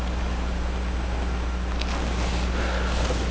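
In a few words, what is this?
electrical hum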